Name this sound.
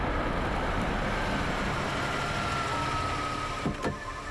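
vehicle engine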